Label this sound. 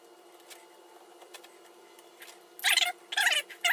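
animal calls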